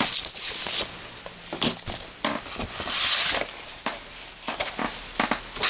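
Handling noises of a vinyl LP being pulled out of its sleeve: irregular rustling and light clicks, with one longer swish about three seconds in.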